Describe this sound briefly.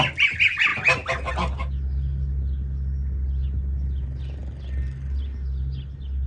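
A crowded flock of domestic goslings and geese calling, many high peeping and honking calls at once.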